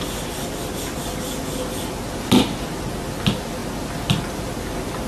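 Three sharp taps on a tablet's glass screen, about a second apart, the first one loudest.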